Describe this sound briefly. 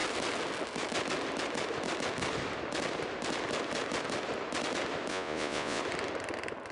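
Fireworks display: a dense, continuous barrage of aerial shells bursting.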